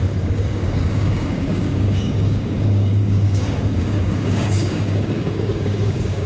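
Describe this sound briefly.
Container wagons of a long intermodal freight train rolling slowly past: a steady low rumble of steel wheels on rail, with a few sharp clicks and clanks from the wagons.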